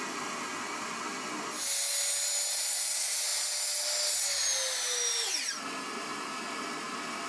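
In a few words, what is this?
miter saw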